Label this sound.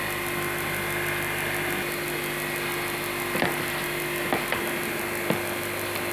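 electrical hum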